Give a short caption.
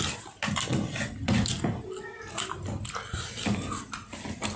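A person eating rice and fish by hand, close to the microphone: chewing with irregular wet mouth clicks and lip smacks.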